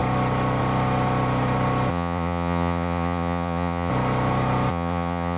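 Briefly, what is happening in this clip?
Champion portable generator's small single-cylinder engine running at a steady governed speed under the analyzer test, an even, unchanging engine drone with a constant hum.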